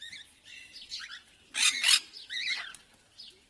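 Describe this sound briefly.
Small birds chirping in short, scattered high notes.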